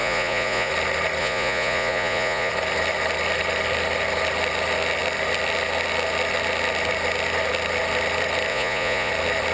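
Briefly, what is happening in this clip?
66/80cc Chinese two-stroke bicycle engine kit running steadily while the bike is ridden along the road.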